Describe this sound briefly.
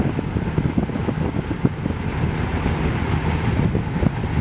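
Tour boat's engine running with a steady low hum, under a constant rush of water along the hull and wind buffeting the microphone.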